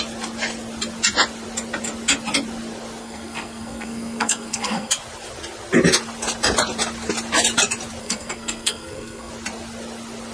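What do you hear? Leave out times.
Irregular small metal clicks, taps and brief scrapes as a stiff sliding cut-depth ruler on a steel sawmill end frame is loosened with a hand tool and slid along it, over a faint steady hum.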